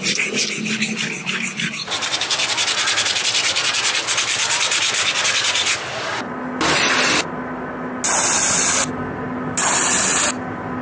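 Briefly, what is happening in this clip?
Belt grinder running as a wooden handle block is pressed against its abrasive belt.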